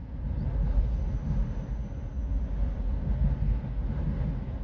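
Freight train of autorack cars rolling past: a steady rumble of steel wheels on the rails. A faint high wheel squeal sounds for about a second, starting about a second in.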